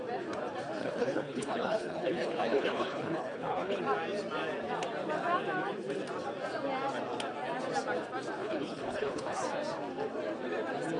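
Indistinct chatter of several young people talking at once in a large room.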